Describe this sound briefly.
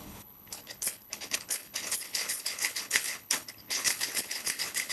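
Stainless steel squeeze-handle flour sifter being worked, its blades clicking against the mesh in a quick, even rhythm as gram flour sifts through.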